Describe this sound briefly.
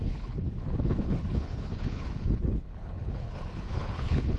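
Wind rushing over the camera microphone at skiing speed, a constant heavy rumble.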